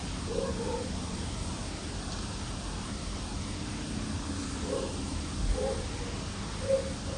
Interior Room at 41 Formby Avenue, Point Chevalier, Auckland, New Zealand - Interior Room
22 September